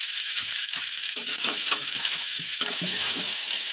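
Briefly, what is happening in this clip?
Rice and vegetables sizzling in hot oil in a metal kadai, stir-fried as bhat bhaja, with a steady hiss throughout. A flat metal spatula scrapes and tosses the rice against the pan in quick, irregular strokes.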